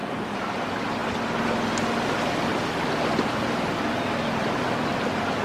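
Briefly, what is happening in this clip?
Steady rushing of flowing river water, swelling slightly.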